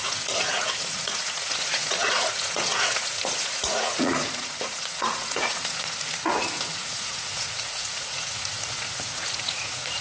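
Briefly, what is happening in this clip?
Chopped onion, carrot, capsicum and green beans sizzling steadily in hot oil in a wok as they are lightly fried and stirred with a spatula.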